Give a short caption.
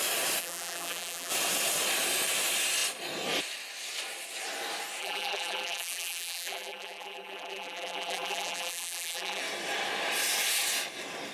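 Oxy-fuel cutting torch cutting through rusted steel channel iron: a loud, steady hiss of flame and cutting oxygen with spatter.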